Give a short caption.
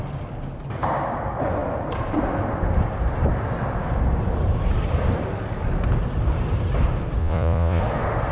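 Dirt-jump bike tyres rolling over smooth concrete with wind rushing over the action camera's microphone, the rush rising and falling as the bike speeds up and slows through the bowls, with a few short thuds.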